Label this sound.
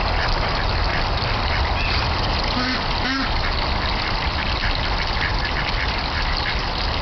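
duck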